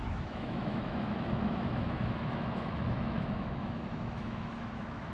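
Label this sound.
traffic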